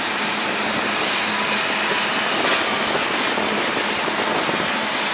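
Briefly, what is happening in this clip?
Jet airliner engines running on the airport apron: a steady, even rush of engine noise with faint whining tones and no distinct events.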